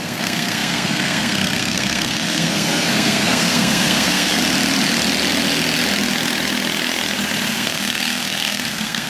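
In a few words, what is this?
go-kart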